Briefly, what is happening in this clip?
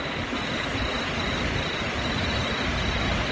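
Water spilling over a low stepped concrete weir into a pond, a steady rushing wash.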